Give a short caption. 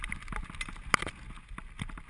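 Mountain bike descending a rough dirt trail: constant rattling and irregular knocks from the bike jolting over bumps, over a steady rush of tyre and wind noise.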